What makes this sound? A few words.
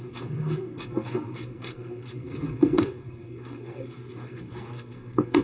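paintbrush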